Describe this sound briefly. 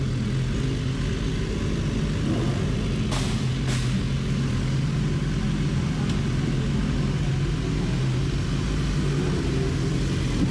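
Sport motorcycle engine running at low revs with a steady low note while the bike rolls slowly.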